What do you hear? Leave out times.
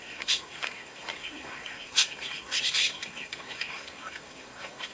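Newborn Chihuahua puppies squeaking in short, high, bird-like bursts, mixed with wet clicks and smacks as the mother dog licks at a puppy and its umbilical cord.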